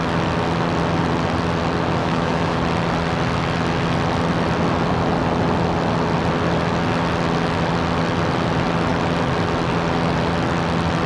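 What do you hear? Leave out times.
CGS Hawk ultralight's engine and propeller droning at a steady cruise setting in flight, an even engine hum with a rushing of air over it.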